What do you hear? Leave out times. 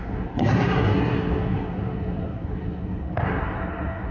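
Honour guard drill strikes.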